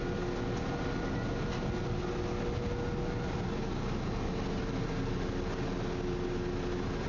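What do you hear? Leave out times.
Drilling rig machinery running loudly and steadily while drill pipe is tripped.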